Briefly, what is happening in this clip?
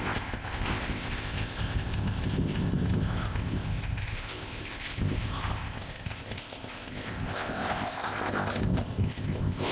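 Mountain bike rolling fast down a dirt singletrack: wind buffeting the camera microphone and knobby tyres on dirt, with frequent short knocks and rattles from the bike over bumps.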